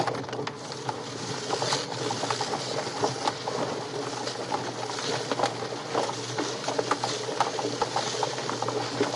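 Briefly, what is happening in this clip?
Drum-style chicken plucker running: its motor hums steadily while the chicken tumbles against the rubber plucking fingers with a continuous loud rattling clatter, and a hose sprays water into the tub.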